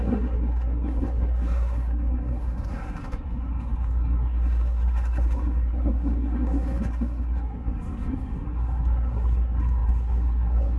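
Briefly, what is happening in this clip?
JR West 221 series electric train running, heard from inside the car.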